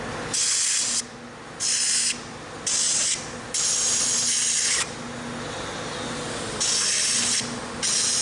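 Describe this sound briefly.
Compressed-air blow gun blowing out the bolt holes and oil passages of a bare Yamaha 1.8-litre engine block. It fires in about a dozen short hissing bursts.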